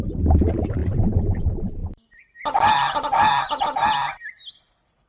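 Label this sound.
bird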